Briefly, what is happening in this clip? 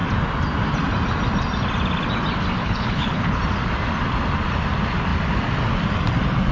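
Steady outdoor noise, mostly a low wind rumble on the microphone.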